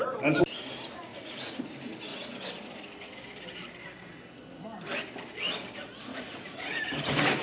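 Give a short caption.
A radio-controlled monster truck's motor whining, rising and falling with the throttle, with tyre squeal.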